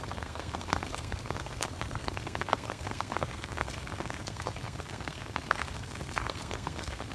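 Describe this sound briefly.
Rain falling steadily on shallow floodwater, an even hiss made of many small, fine drop ticks.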